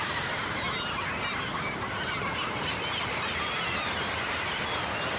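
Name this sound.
gulls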